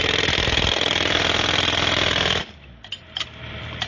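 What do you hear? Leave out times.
Pneumatic jackhammer breaking concrete: two long runs of steady, rapid hammering.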